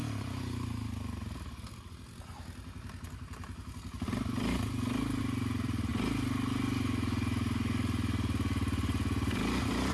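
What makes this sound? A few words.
ATV engine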